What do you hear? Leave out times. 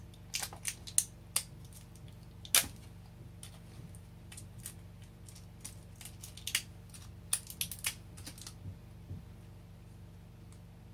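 Fingers picking at a small plastic toy capsule and its wrapper: scattered light clicks and taps.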